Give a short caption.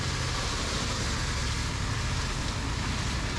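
Motorcycle engine running at low speed in low gear through slow traffic, over the steady noise of cars on a wet street.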